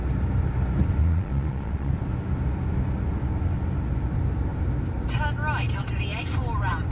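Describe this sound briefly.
Car interior noise while driving.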